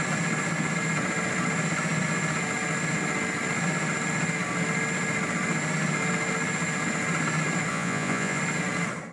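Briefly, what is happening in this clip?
Electric food processor's motor running steadily while its blade chops raw mince with onion, tomato and green chillies.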